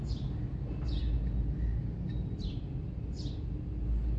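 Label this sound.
bird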